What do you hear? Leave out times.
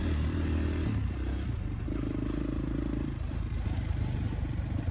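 Off-road vehicle engine running and revving, its note shifting in pitch a few times.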